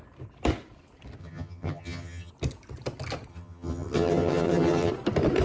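Hard plastic clicks and knocks from a Monster Jam Megalodon Monster Wash toy playset as a toy monster truck is set into its water-filled drum. About four seconds in, the hand crank starts turning the drum: fast plastic clicking with water churning inside.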